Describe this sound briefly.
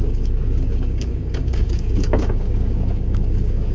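Fishing boat's engine running with a steady low rumble, with scattered knocks and clicks of gear being handled on deck.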